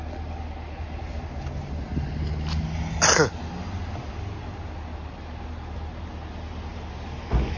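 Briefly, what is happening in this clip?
Chevrolet Camaro's engine running with a low, steady rumble.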